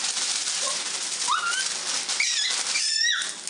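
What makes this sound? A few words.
paper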